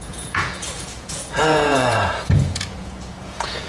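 Metal parts of a small 110cc ATV engine clinking and knocking as a crankcase half is handled: a sharp clink about half a second in, a heavier knock a little past the middle, and a few light clicks near the end. Just before the knock, a man's low groan falls in pitch.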